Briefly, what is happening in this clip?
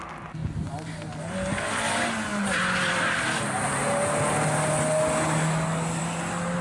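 Rally car engines revving hard and climbing through the gears on a special stage. The engine note rises and drops back at each shift.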